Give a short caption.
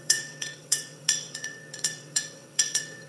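A drink being made by hand: water poured from a kettle into a mug, a few knocks and clinks of cups and pots being handled.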